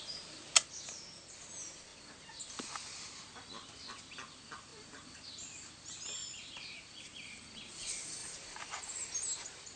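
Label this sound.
motorcycle engine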